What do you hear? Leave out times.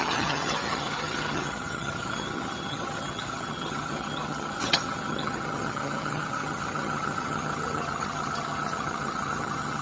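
Toyota Hilux single-cab pickup's engine idling steadily.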